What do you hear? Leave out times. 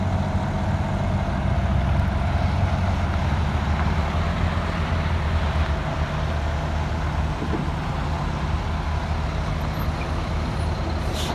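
Diesel tractor unit pulling an end-dump trailer, its engine running at low speed as the rig turns, with a steady low rumble that swells and eases under load. A few brief air-brake hisses are heard.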